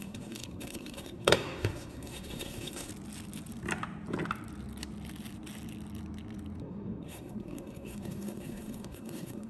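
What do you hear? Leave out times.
Hands unwrapping and handling a small action camera and its plastic mounts: the crinkle and tearing of paper and plastic wrapping, with several sharp clicks of hard plastic parts spread through, over a steady low hum.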